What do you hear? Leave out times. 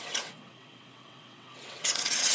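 Aerosol can of shaving foam spraying.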